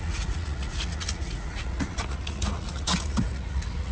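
Steady low rumble with scattered light clicks and rustles, as of bills and small items being handled; two sharper clicks come a little after three seconds in.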